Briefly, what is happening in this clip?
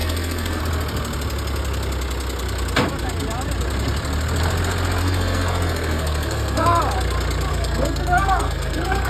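Farmtrac Champion tractor's diesel engine running steadily under load as it hauls an empty trolley up out of a sand pit.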